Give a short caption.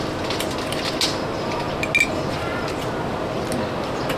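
Street-food stall ambience: a steady background din with scattered clicks and taps of metal utensils.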